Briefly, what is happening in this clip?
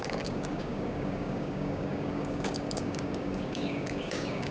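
Scattered sharp taps and clicks from a common myna pecking and stepping about on a windowsill and fruit plate.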